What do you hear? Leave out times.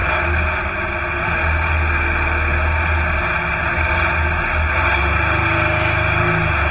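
Twin-turbo Nissan VQ30 3.0-litre V6 in an offroad buggy, heard onboard, running hard with the revs rising and falling as the driver accelerates and lifts.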